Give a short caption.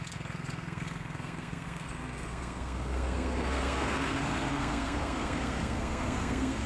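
Road traffic.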